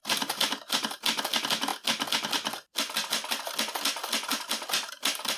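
Typewriter keys clacking in a rapid, uneven run of keystrokes, with two short breaks, one near the start and one about halfway.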